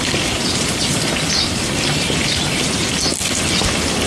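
Giant panda chewing bamboo: irregular crackling and snapping bites, a few sharper cracks about three seconds in, over a steady outdoor hiss.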